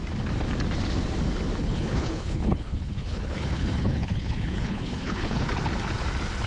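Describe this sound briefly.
Wind buffeting the microphone while riding a mountain bike downhill at speed, over steady tyre noise on the trail. Scattered short knocks and rattles come from the bike over bumps.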